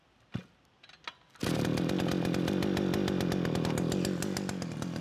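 Two light clicks, then about a second and a half in the ECHO YE46 brush cutter's two-stroke engine comes in loud and runs on with fast, even firing.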